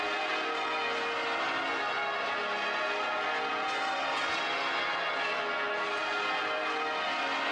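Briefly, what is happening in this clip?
Change ringing on the heavy ring of 13 church bells (tenor 82 cwt, in A♭) in the cathedral tower, heard from outside: many bells struck in turn in a steady, unbroken stream of overlapping tones.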